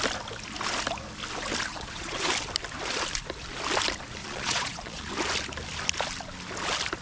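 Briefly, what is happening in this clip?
Rushing floodwater: a continuous, irregular splashing with a faint steady low hum beneath it.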